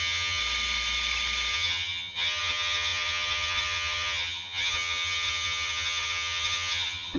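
Schwintek RV slide-out motor, a small 12-volt DC gear motor, running off a DeWalt battery through a 20-to-12-volt converter and a momentary reversing switch. It whines steadily in three spells of about two seconds each, with short pauses as the switch is released, and its pitch sags as it stops.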